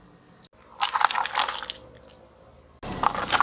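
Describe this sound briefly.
Car tyre rolling over and crushing small plastic objects.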